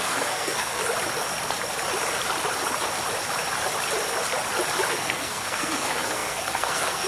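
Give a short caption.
Shallow forest stream running over its bed: a steady, even rush of water, with a thin steady high tone behind it.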